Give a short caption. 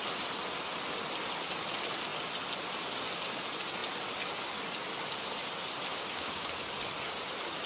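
Steady rain falling, an even wash of drops that holds the same level throughout without let-up.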